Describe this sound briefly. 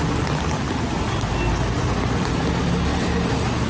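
Steady rain hissing on city streets.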